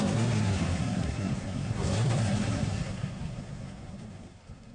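A vehicle engine revving, surging twice and then fading out.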